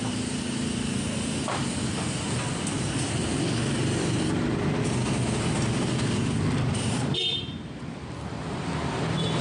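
Disinfectant spray bottle hissing as it is sprayed in long bursts over a wire dog cage, cutting off about seven and a half seconds in, under a steady hum of road traffic.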